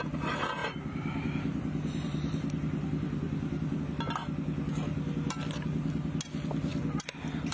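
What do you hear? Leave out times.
A steady low hum with clinks and scrapes of a metal spoon tossing vegetables in a metal pot.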